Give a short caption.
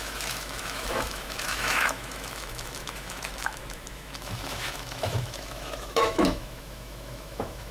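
A wooden spoon stirs dry Arborio rice in oil in a stainless steel pan, clicking and scraping.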